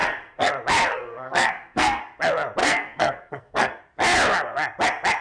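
A man imitating a street dog fight with his voice: a rapid run of loud, ferocious barks, two to three a second and coming closer together near the end, with one longer cry about four seconds in.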